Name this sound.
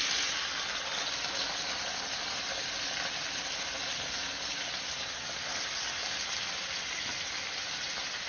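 frying potatoes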